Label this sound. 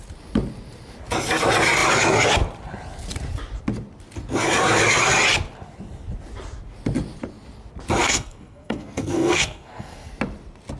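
hand plane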